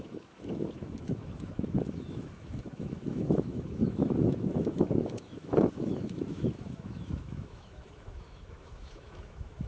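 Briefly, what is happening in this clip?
Wind buffeting the microphone.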